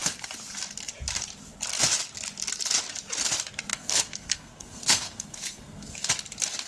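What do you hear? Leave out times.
Thin plastic shopping bag crinkling and crackling in quick, irregular rustles as a cat paws and wriggles about inside it.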